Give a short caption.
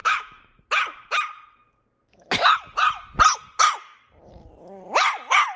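Chihuahuas yapping.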